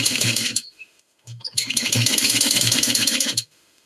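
Sewing machine stitching in two short runs, a rapid, even clatter of needle strokes. There is a short burst at the start, then a second run of about two seconds that stops a little before the end.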